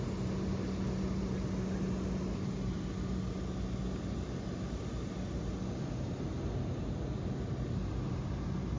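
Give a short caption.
Cabin noise of a Cessna 208 Caravan single-engine turboprop in flight: a loud, steady engine and propeller drone with a thin high whine over it.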